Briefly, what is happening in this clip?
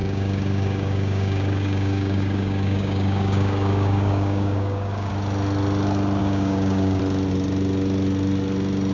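A lawn mower engine running steadily in the distance over the steady whir of an electric fan.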